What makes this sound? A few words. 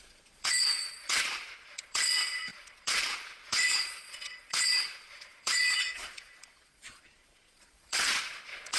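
pistol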